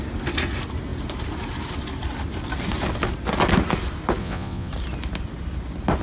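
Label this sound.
scratching post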